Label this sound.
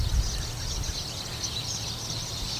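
bird flock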